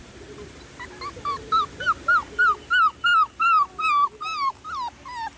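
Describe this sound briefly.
Golden retriever puppy whining.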